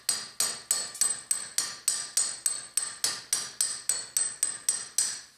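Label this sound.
hammer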